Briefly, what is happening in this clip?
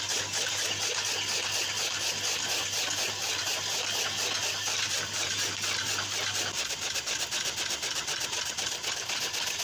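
Electric-motor-driven chaff cutter running while fresh green fodder is fed in by hand, its blades chopping it in a fast, continuous rattle over the motor's hum.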